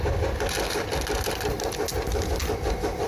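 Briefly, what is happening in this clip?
Water from a hose pouring into a plastic bucket, filling it with washing-powder solution, over a steady mechanical hum with a fast, even pulse.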